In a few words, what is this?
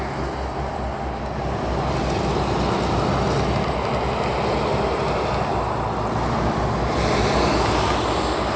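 highway traffic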